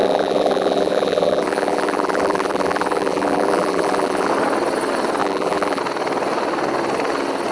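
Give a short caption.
Helicopter running: steady turbine whine and rotor noise.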